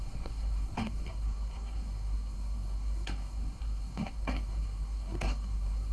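Irregular clicks from a computer keyboard and mouse as a formula is typed, a handful of separate keystrokes spread a second or so apart. A faint low steady hum sits underneath.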